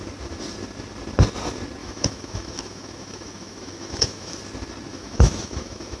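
Sharp ticks and taps from handling an embroidery needle and thread against fabric, five in all, the loudest about one and a half seconds in and near the end, over a faint steady room hum.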